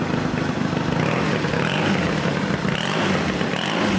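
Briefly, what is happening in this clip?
1965 Triumph Tiger 100SC's 500cc parallel-twin engine running steadily at idle.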